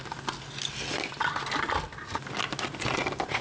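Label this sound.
foil wrapper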